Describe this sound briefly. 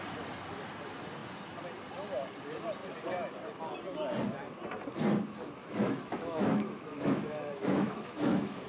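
Urie S15 4-6-0 steam locomotive No. 506 coming in with steam hissing.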